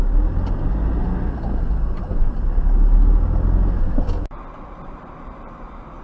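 Interior road and engine noise of a moving car as recorded by a dashcam, loud and low-pitched, dropping suddenly to a quieter, thinner road noise about four seconds in.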